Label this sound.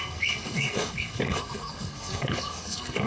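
pig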